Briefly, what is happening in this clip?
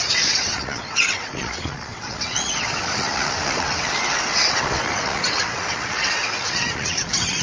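A feeding flock of gulls calling constantly and overlapping as the birds dive on a school of fish. Under them runs a steady wash of surf.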